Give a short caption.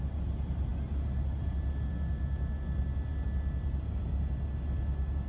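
Helicopter in flight heard from inside the cabin: a loud, steady drone of rotor and engine, with a constant high whine running over it.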